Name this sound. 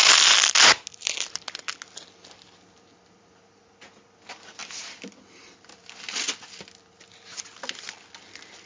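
velcro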